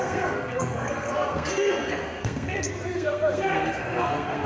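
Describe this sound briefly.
Futsal ball being kicked and passed on a hardwood indoor court, with sharp intermittent thuds, under players' voices calling out, echoing in a large sports hall.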